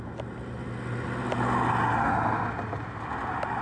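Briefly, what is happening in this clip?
Fire truck's diesel engine idling steadily.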